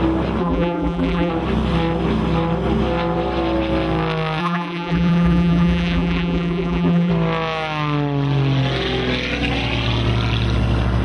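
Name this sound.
propeller plane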